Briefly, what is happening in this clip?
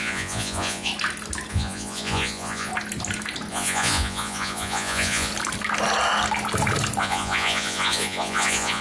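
Thin stream of tap water running into a stainless steel kitchen sink while a pet conure bathes under it, with irregular splashes and flutters as it moves in the water. A steady low hum runs underneath.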